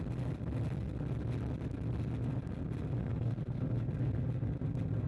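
Ariane 5 ES rocket climbing away after liftoff, its two solid rocket boosters and Vulcain 2 core engine making a steady, low, rough rumble.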